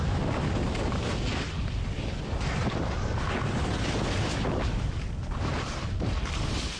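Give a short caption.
Wind buffeting the microphone of a skier's body-worn camera during an off-piste descent, with skis hissing and scraping through the snow on each turn.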